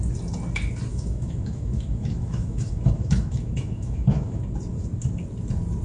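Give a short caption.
Chicken pieces frying faintly in a pan while a slotted spatula stirs them, with scattered clicks and knocks of the spatula against the pan.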